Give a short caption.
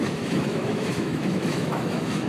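Freight train's aggregate hopper cars rolling past, a steady rumble of steel wheels on the rails with a few sharp clicks.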